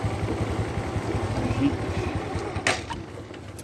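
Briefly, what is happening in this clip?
Bajaj Platina single-cylinder motorcycle engine running under way with a steady hum.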